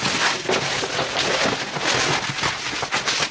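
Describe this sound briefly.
Irregular rubbing and scraping of hands handling materials: a tape measure, a wooden board and a sheet of wallpaper sliding and being smoothed on a wooden surface.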